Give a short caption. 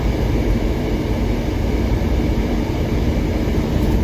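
Jeep driving slowly over a snowy dirt trail.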